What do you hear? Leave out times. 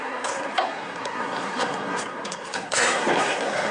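Socket ratchet on a long extension clicking in rapid runs as a starter mounting bolt is backed out.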